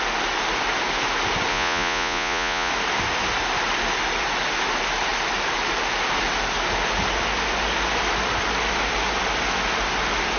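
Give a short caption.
Creek water rushing steadily.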